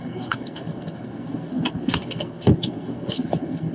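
A handful of faint, irregular clicks and light taps from trading cards and their clear plastic sleeves being handled on a tabletop, the sharpest about two and a half seconds in.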